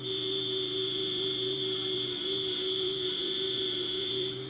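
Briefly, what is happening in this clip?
Electric deburring spindle with an abrasive flap wheel running at speed: a steady high motor whine.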